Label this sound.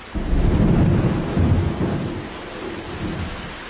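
thunder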